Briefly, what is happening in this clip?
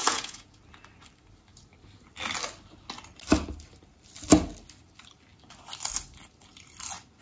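Close-up eating sounds.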